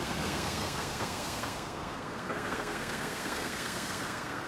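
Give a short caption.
Kayak paddle strokes swishing and splashing through river water.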